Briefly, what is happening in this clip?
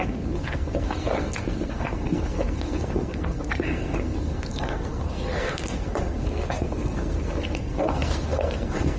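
Close-miked chewing and biting of instant noodles and tahu tek (fried tofu in peanut sauce): a steady run of wet mouth smacks and short clicks.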